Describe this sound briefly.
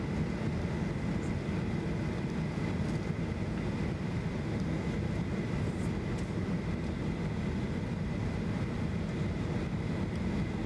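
Steady cabin roar of a Boeing 737-8200 on approach with flaps extended: engine and airflow noise heard from a window seat, deep and even, with a thin steady whine above it.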